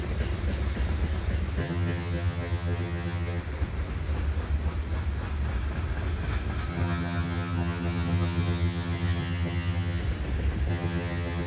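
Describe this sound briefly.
Loaded steel coal hopper cars of a freight train rolling past: a steady rumble of wheels on the rails, with a rhythmic clickety-clack of wheels over the rail joints.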